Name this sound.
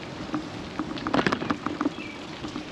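rain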